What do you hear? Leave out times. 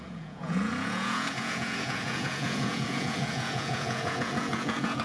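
SUV engine revving hard as it drifts on snow, wheels spinning.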